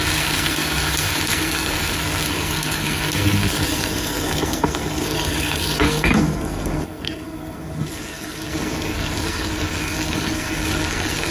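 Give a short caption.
Ground-meat patty and potato chips frying in oil in a pan, a steady sizzle with a few light clicks and taps.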